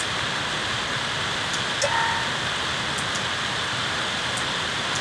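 Steady hiss from the recording microphone, with a few faint clicks and a brief short tone about one and a half seconds in.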